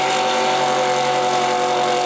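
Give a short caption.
Mega truck's engine held at high revs under heavy load as the truck ploughs through deep mud.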